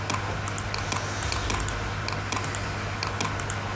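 Quick, irregular clicking of computer keys and buttons, about three to four clicks a second, as numbers are entered into a calculator, over a steady low hum.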